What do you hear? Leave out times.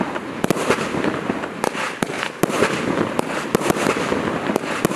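Celtic Fireworks Bish Bash Bosh firework cake firing: a rapid, unbroken stream of shots bursting with crackle.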